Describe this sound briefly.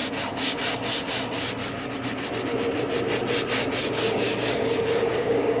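Brush head of a Bissell foam spot-cleaner can scrubbing back and forth on a woven fabric car seat to lift a spilled-food stain.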